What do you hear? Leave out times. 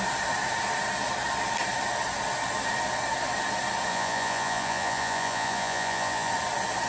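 Conair handheld blow dryer running steadily on its low setting, blowing into a soft bonnet hood dryer.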